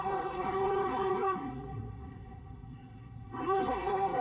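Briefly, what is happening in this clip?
Multi-chime air horn of a CSX diesel locomotive sounding for a grade crossing: a long blast, a short one.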